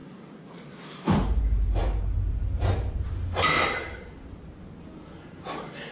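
A kettlebell lifter's forceful breathing under load: sharp, noisy breaths in and out roughly once a second, the loudest about two thirds of the way through, over a low rumble that comes in about a second in.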